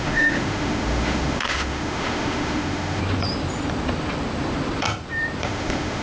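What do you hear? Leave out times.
Scattered sharp clicks and taps of an adjustable lens spanner's tips working against the seized front retaining ring of a Mamiya Family SLR leaf shutter, over low hiss; the ring does not turn.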